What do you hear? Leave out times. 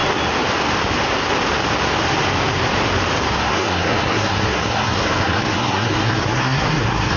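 Heavy tropical rain pouring onto a wet street, a dense, steady hiss.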